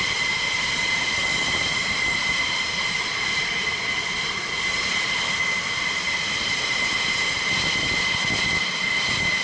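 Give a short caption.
F-16C Block 52 fighter's Pratt & Whitney F100 turbofan engine idling on the ground during warm-up: a steady high-pitched whine over a constant rushing noise.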